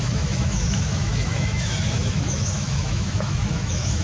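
Steady low outdoor rumble with an even hiss, and a short high chirp, dipping then rising, repeating three times about a second and a half apart.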